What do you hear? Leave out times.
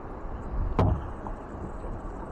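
Wind rumbling on the microphone while paddling on moving river water.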